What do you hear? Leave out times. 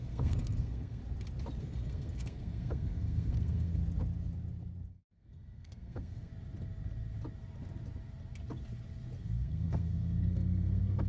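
Car engine and tyre noise heard from inside the cabin while driving on wet streets, with scattered small ticks.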